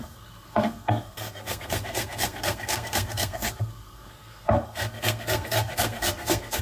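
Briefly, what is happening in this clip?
Chef's knife rapidly chopping onion on a wooden cutting board.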